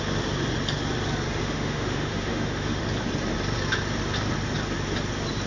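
Small engine of a go-kart-style ride car running at a steady speed, a constant low drone heard from the driver's seat as the car drives along its track.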